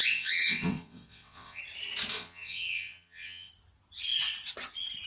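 Cockatiels giving several short, high, wavering calls, the first and loudest about half a second in, as their nest box is opened.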